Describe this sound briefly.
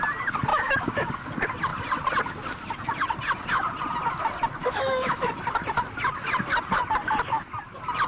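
Large flock of broiler chickens packed into a shed: a dense, continuous chorus of many overlapping clucks and short calls.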